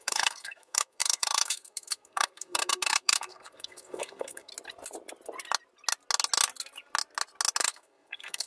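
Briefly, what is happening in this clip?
Thin bamboo slats clicking and clattering against each other and a small wooden frame as they are laid down and shifted into line by hand, in irregular light knocks.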